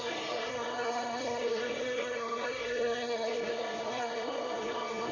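EHTA gantry CNC router's spindle cutting through an MDF sheet, a steady whine made of several held tones over a running machine noise.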